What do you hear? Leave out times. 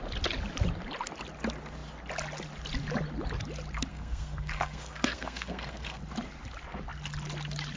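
Kayak paddling on slack water: irregular small splashes and drips as the paddle blades dip and lift.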